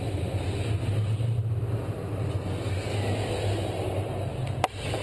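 A steady low rumble, with one sharp crack about five seconds in.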